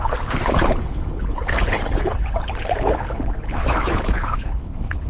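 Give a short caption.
Wading footsteps through shallow creek water.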